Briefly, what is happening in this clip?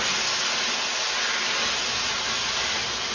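Ground beef sizzling in a hot skillet as it is stirred with a spatula.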